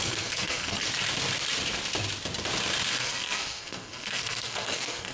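Shattered tempered glass in a door pane being knocked out with a bar. The fragments crumble and fall in a dense, rapid clatter of small clinks and crackles.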